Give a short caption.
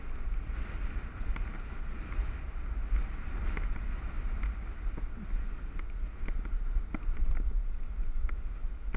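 Wind rumbling over a helmet-mounted GoPro on a moving bicycle, a steady low buffeting, with scattered sharp clicks and rattles throughout.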